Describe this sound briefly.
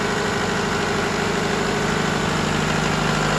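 Yanmar 4TNV98T four-cylinder turbo diesel engine of a 45 kVA generator set running at a steady speed.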